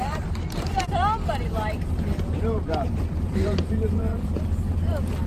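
Steady low rumble of wind buffeting a phone microphone outdoors, with faint indistinct voices.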